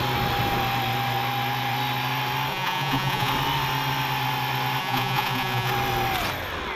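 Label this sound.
quadcopter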